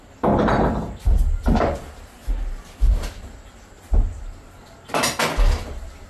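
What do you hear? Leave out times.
A series of irregular knocks, bumps and clatters, like objects being handled and set down or a cupboard or door being moved.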